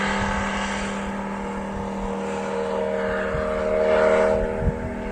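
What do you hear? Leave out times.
Valach VM 250-R5 five-cylinder four-stroke radial engine of a large-scale model Fokker D.XXI, running in flight and fading as the plane flies away, its pitch sinking a little just after the pass.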